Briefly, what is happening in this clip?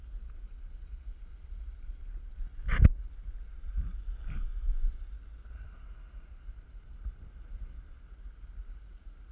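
Wind rumbling on the microphone under a steady faint hiss.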